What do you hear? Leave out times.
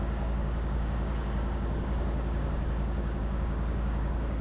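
Wooden riverboat's inboard engine running steadily under way: a loud, even drone with a heavy low rumble.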